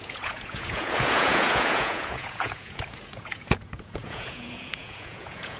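Small sea waves lapping and washing against the shore and jetty, with a swell of wash about a second in, wind rumbling on the microphone, and a few sharp knocks, the loudest a little past halfway.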